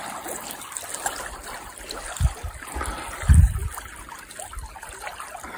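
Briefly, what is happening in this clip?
Small marsh stream flowing and trickling, a faint steady wash of water.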